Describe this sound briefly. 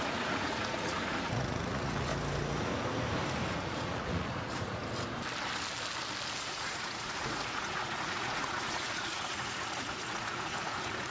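Hot oil sizzling and crackling steadily as whole battered chickens deep-fry in a large wok, with metal tongs clicking against the pan.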